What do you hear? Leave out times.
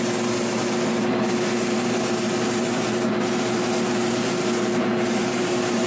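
A paint-spraying rig runs steadily: the drone of its air turbine under the hiss of air and coating from the spray gun.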